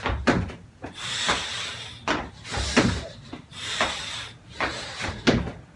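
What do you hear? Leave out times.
Burpees on a rubber gym floor.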